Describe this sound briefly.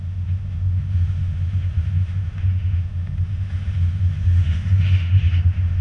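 Steady low rumble of wind and road noise on a GoPro moving along a road.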